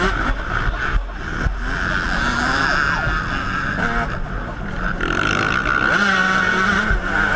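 Yamaha YZ125 two-stroke motocross bike engine revving hard, its pitch rising and falling with throttle and gear changes, then held more steadily at high revs for the last few seconds, heard from the rider's helmet camera.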